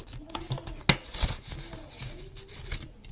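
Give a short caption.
Clear plastic envelope pages of a ring binder being flipped and rustled by hand, with paper banknotes crinkling and many small clicks and taps.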